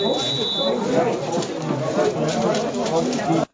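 Referee's whistle blown in one high, steady blast of about a second, signalling half-time, over the voices of players and spectators. The sound cuts off abruptly just before the end.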